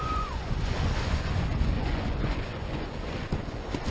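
Steady rush of water and air with wind noise on the microphone as a rider speeds down a racing water slide on a mat. A drawn-out high yell ends about half a second in.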